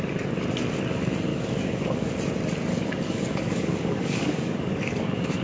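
Steady wind noise on the microphone over small lake waves lapping among shore rocks, with faint scattered splashes or ticks.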